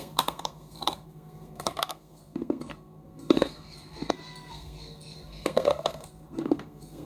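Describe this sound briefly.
Close-up crunching and chewing of crisp fried puri.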